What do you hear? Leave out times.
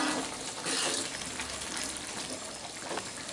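A spatula scraping and knocking against a metal wok in irregular short strokes, stirring fried pindang fish into the spicy balado sauce. Under the strokes the sauce bubbles steadily at the boil.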